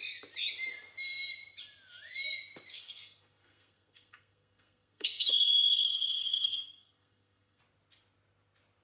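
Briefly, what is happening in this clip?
A bird-sound wall clock playing its recorded bird songs one after another.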